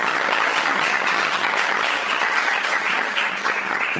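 Audience applauding after a speech, with dense hand-clapping that dies away near the end.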